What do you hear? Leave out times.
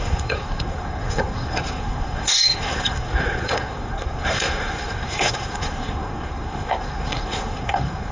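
Scattered metallic clinks and taps of a hand tool against a Triumph Stag's gearbox bellhousing and clutch release parts while a fitting is unscrewed.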